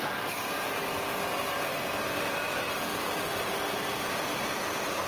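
CNC wood lathe running and cutting a spindle blank: a steady, loud machining noise with a faint motor hum underneath, without pauses.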